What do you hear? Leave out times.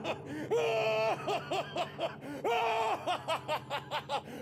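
A man's loud, theatrical villain's laugh for a gloating giant.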